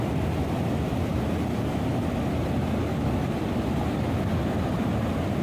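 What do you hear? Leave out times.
Whitewater rapids rushing steadily: a loud, even wash of churning water.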